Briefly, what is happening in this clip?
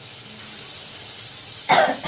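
Butter sizzling steadily as it melts in a hot nonstick kadai.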